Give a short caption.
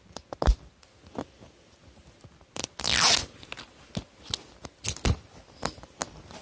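Plastic wrapper being torn and peeled by hand off a Mini Brands capsule ball.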